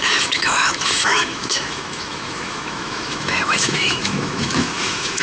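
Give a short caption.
A person whispering faintly close to the microphone, with a few sharp clicks in two short spells.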